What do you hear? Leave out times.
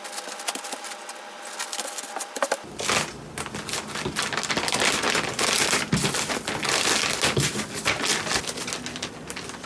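Plastic cling wrap and a zip-top freezer bag crinkling and rustling as a portion of ground meat is wrapped and bagged.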